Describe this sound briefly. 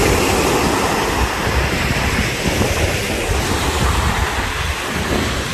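Small lake waves breaking and washing up onto a pebble beach, with wind rumbling on the microphone.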